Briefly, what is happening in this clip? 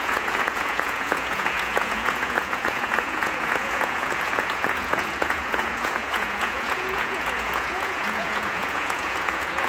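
Audience applauding steadily, with voices mixed into the clapping.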